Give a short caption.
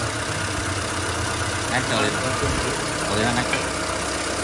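Peugeot 207 petrol engine started for the first time after a head gasket replacement.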